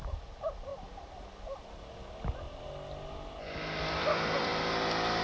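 Motorboat engine running at a steady speed. Its drone comes in about three seconds in and then stays loud and even, over low wind rumble on the microphone.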